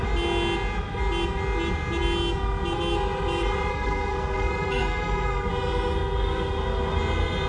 Ulm, Deutschland - Crowd Cars Horn Parade World Champion League Football Germany 02
Es ist geschafft. Für die Fußballbegeiterten in Ulm und ebenso der ganzen Welt ein Event des Jahrhunderts. Ich habe es mir selbstverständlich nicht nehmen lassen und bin nach dem Sieg der deutschen Mannschaft in die City Ulms gefahren um den feiernden Menschen zu lauschen. Verrückt, wie die alle gefeiert haben. Vom Justizgebäude aus bis zumBahnhof war alles komplett verstopft, Menschen auf, in, um Autos herum, Auf Autodächern sitzend, Rufen, Schreiend, Hupend. Aufregend !
Aufgenommen wurde mit einem ORTF Setup (MKH8040) in einen Sounddevices 702T recorder
heim@rt - eine klangreise durch das stauferland, helfensteiner land und die region alb-donau